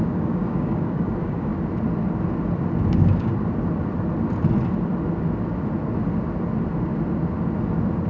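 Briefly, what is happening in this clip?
Steady road and tyre noise inside a Toyota Prius V cabin cruising at about 42 mph.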